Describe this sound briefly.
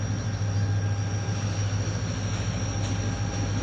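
Pakistan Railways diesel locomotive hauling a passenger train as it approaches, its low engine rumble growing steadily louder.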